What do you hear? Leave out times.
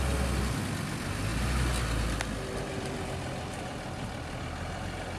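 Dodge Ram 2500 pickup truck's engine running as it pulls away and drives past towing a travel trailer.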